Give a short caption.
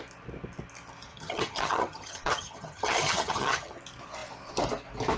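Cardboard packaging being handled and slid apart.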